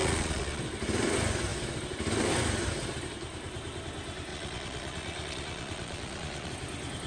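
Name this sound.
motorcycle engine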